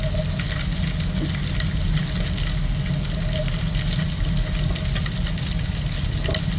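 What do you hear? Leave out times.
Underwater ambience recorded with the camera below the surface: a steady, dense crackle of tiny clicks over a low rumble, with a few louder, sharper clicks scattered through.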